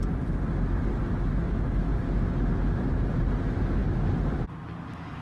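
Steady low road and engine rumble heard from inside a car travelling on a highway. It cuts off abruptly about four and a half seconds in, leaving a quieter, even background noise.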